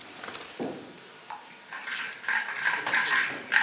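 Footsteps on a hard floor in a small hall, with indistinct low voices in the room growing louder over the last two seconds.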